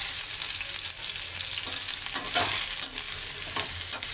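Sliced onions sizzling steadily in hot refined oil in a frying pan, with a few scrapes as they are stirred.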